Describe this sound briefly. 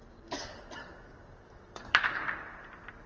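Two short coughs in a quiet hall.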